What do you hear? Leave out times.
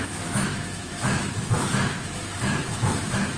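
Cable tray roll forming machine running.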